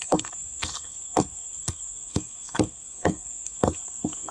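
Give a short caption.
A steady high-pitched insect drone, with sharp cracks and snaps of an orangutan biting and tearing splinters off a wooden stick.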